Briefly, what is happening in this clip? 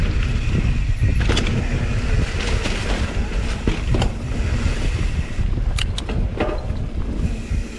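Wind buffeting an action camera's microphone as a mountain bike rides a rough dirt trail at speed, a steady deep rumble. Occasional knocks and rattles from the bike over bumps come through it.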